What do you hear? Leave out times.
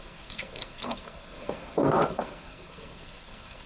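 Small clicks and handling noises as a wire is worked onto an electrical receptacle in a plastic box.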